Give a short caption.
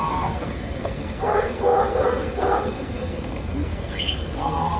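Animal calls.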